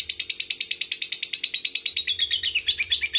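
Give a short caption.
Lovebird 'ngekek': one long, unbroken, very rapid high-pitched chattering trill.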